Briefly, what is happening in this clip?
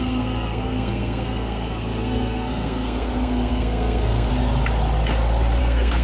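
Sumitomo SH long-reach excavator's diesel engine running under load as the boom and bucket dig, with a steady low drone whose pitch shifts as the work changes.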